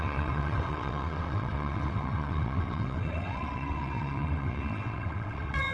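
Police car sirens over a steady rumble of street traffic and engines: one slow rising wail about three seconds in, then a fast rising sweep near the end.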